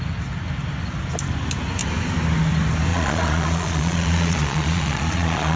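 Predator 212cc single-cylinder four-stroke engine running steadily on its newly fitted carburetor, getting a little louder about two seconds in. A few light clicks come about one and a half seconds in.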